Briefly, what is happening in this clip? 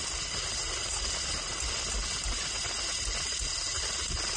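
Rebuilt Bosch blower motor of a 1981 VW Rabbit heater running steadily, its squirrel-cage fan giving an even whir and rush of air.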